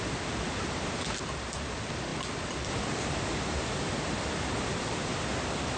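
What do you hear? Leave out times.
Steady, even rushing noise.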